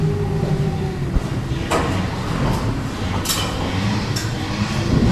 Nova rise, monastery
draft in the monstery of the Nova Rise interiour